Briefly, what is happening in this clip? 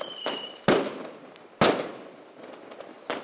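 Fireworks going off.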